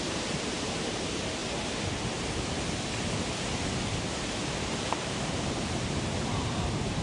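Steady rushing noise of wind on a handheld camera's microphone outdoors, with two faint ticks, one about five seconds in and one near the end.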